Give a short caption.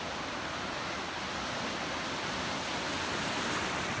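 Shallow ocean surf.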